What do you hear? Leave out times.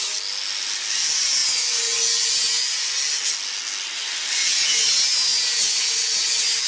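Angle grinder with a cutting disc slicing through a hollow clay brick: a loud, gritty hiss over a motor whine that wavers up and down in pitch as the disc bites into the cut.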